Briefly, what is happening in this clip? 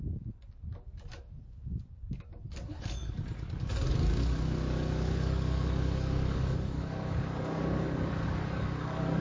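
Supersplit log splitter's small gas engine being pull-started: a few short rattling strokes.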